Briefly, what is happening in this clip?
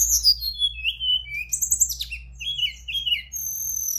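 Hill blue flycatcher (Cyornis whitei) singing.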